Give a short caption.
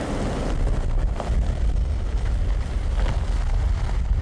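Convoy of SUVs and minivans with engines running as they pull away on a wet, slushy road: a steady low engine rumble.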